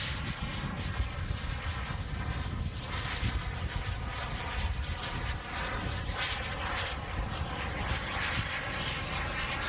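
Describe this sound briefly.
JetCat P160 turbine of a C-ARF Lightning model jet running during take-off and climb-out.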